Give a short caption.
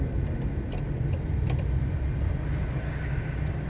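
A car driving through city streets, heard from inside the cabin: a steady low engine and road rumble.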